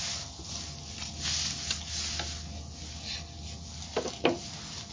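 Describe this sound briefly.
Microfiber towel rubbing over a glossy black ABS plastic trim piece.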